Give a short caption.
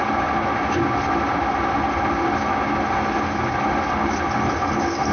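ProtoTRAK SLX CNC lathe turning a metal hitch ball: a steady hum from the spindle and drives.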